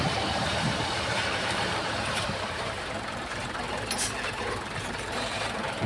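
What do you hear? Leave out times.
Heavy earthmoving machine's diesel engine running steadily, with a few sharp metallic knocks.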